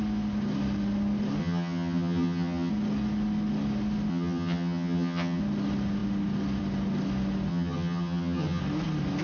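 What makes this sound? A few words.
car engine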